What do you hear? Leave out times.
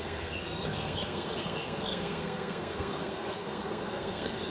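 A colony of honeybees humming steadily at the hive entrance as workers fly in and out, with faint high chirps behind.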